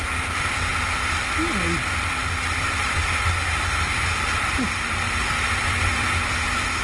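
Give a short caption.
Steady wind rush over the microphone of a camera riding on a moving motorcycle, with a motorcycle engine running at a steady pitch underneath.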